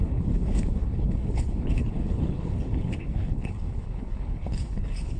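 Wind buffeting the microphone as a steady low rumble, with small metallic clicks and jingles from a lipless rattle-bait lure and its treble hooks being worked loose by hand.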